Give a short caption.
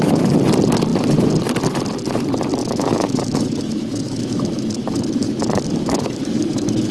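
Bicycle ridden over rough ground: a steady tyre rumble with frequent clatters and knocks over bumps, and wind on the microphone.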